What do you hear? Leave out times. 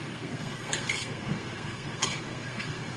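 Metal chopsticks and tableware clinking against a stainless steel bowl and dishes: about half a dozen light, sharp clinks at uneven intervals over a low steady room hum.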